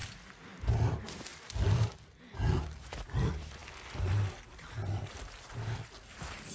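A grizzly bear's heavy breaths: seven low, deep pulses about a second apart.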